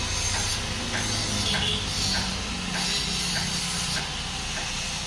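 Handheld power tool running steadily on metal, a constant buzz and hiss with faint ticks about every half second.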